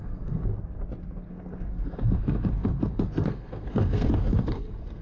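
Knocks and clatter around a sea kayak over a steady low wind rumble on the microphone, with a quick run of irregular knocks about two seconds in and another just after four seconds.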